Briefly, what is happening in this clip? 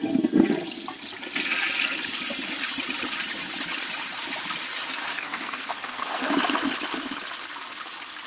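1927 Standard Devoro flushometer toilet flushing.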